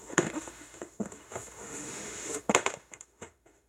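Thick cardboard box set being handled and slid out of its sleeve: a scraping rustle broken by several sharp knocks, the loudest two close together near three seconds in.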